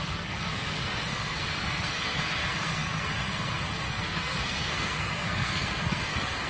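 Combine harvester and grain-cart tractor working the field at a distance: a steady machine drone with a fluttering rumble underneath.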